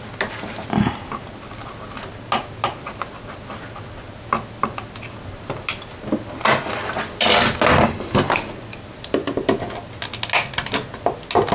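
Irregular clicks and taps of small metal hand tools, a soldering iron and a screwdriver, against a printed circuit board and the tabletop as components are worked loose. There is a quick run of clicks about halfway through and more near the end.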